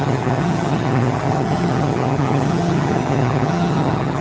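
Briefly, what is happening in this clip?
Steady machine hum from an electric motor: a constant low drone at one unchanging pitch, with an even rush of air noise over it.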